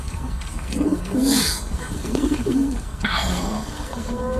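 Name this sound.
pigeon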